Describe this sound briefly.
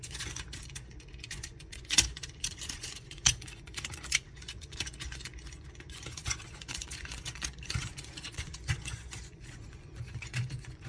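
Plastic clicks, taps and snaps of a Magic Square MS-02 Light of Peace transforming robot figure as its parts are moved and pressed into place by hand, in irregular quick runs.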